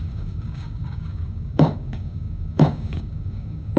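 A small knee hockey ball bouncing on a hardwood floor: two sharp knocks about a second apart, with faint hand-handling rustle between them.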